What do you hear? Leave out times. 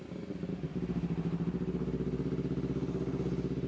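Honda CBR250RR's parallel-twin engine through an aftermarket Proliner exhaust, revved on the stand. It idles.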